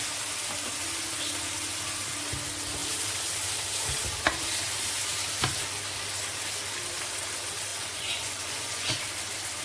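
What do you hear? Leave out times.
Minced meat frying in olive oil in a frying pan, sizzling steadily as it is stirred, with a few sharp knocks of the utensil against the pan.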